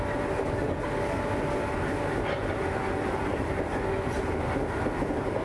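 Running sound inside a JR East 115 series electric train travelling at steady speed: an even rumble of wheels on rail, with a steady hum and a few faint rail-joint clicks.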